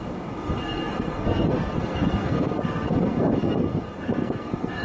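ALP-46A electric locomotive giving off a high electrical whine of several steady tones that cut in and out from about a second in, under uneven low rumbling of wind on the microphone.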